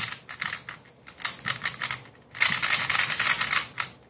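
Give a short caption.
MoYu 3x3 speed cube, silicone-lubricated, being turned fast by hand: quick runs of plastic clicking as the layers turn and snap into place.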